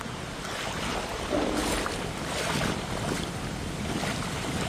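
Floodwater sloshing and splashing close to the microphone as it moves through the water, with wind on the microphone. A few sharper splashes come between about one and a half and three and a half seconds in.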